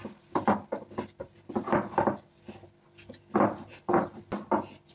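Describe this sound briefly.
Dough being mixed by hand in a ceramic bowl: irregular knocks, clinks and short scraping rubs of the bowl against the stone countertop.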